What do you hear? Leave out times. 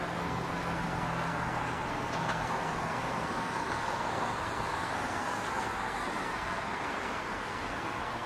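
Steady road traffic noise.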